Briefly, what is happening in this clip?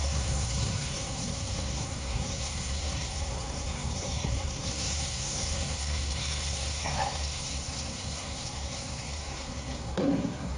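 Food sizzling on a barbecue grill: a steady hiss over a low rumble.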